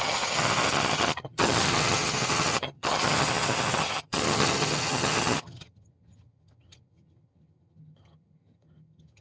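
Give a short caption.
MIG welder laying welds on a bolt held against a steel plate.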